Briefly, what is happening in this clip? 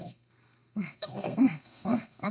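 Capuchin monkey calling in short bursts amid the rustle of bedsheets.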